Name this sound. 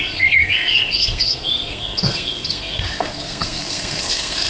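frying food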